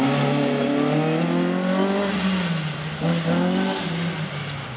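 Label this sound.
car engine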